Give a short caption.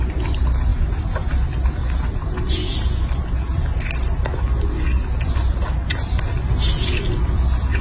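Baby monkey eating a peeled longan, chewing and smacking its lips with irregular wet clicks and smacks, over a steady low rumble.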